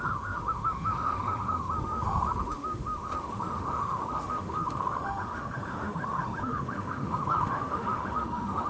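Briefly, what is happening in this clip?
Zebra dove (perkutut) cooing.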